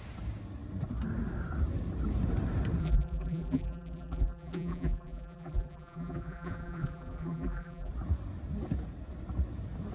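Storm wind buffeting a phone microphone: a heavy low rumble that swells and eases with the gusts, with scattered knocks.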